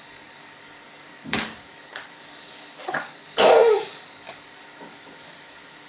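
Baby fussing with a few short whimpering cries, the loudest about three and a half seconds in.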